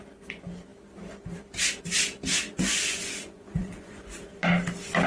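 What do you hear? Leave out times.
Long thin wooden rolling pin (oklava) rolling and knocking on a floured tabletop while thin yufka dough is rolled out.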